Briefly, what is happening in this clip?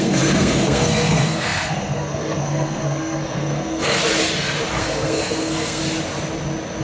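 Three-roll hydraulic thread rolling machine running through its rolling cycles as blanks are fed by hand, over a steady motor hum.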